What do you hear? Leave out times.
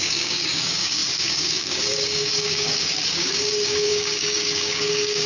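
Neiparai fish steaks shallow-frying in oil in a pan, a steady sizzle.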